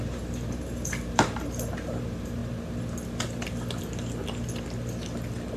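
Pugs eating ham from a hand: a scatter of small wet chewing and smacking clicks, the sharpest about a second in.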